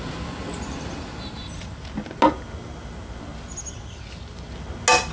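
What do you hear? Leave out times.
Metal spoon clinking and scraping against a stainless steel pan while cooked basmati rice is stirred and fluffed: a few sharp clinks.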